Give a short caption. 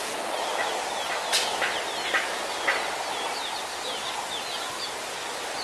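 Chickens calling.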